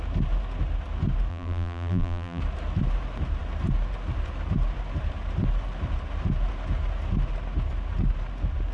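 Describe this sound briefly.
Heavy rain and floodwater heard from inside a car driving through a flooded street: a steady wash of rain and water over a low rumble.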